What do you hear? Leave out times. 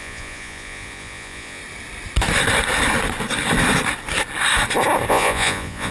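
River water running over rocks, faint and steady.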